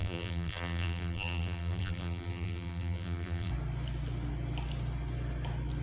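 Metal spoon clinking and scraping against a ceramic plate while scooping rice and vegetables, with one sharp clink just under half a second in and a softer one shortly after, over a steady low hum.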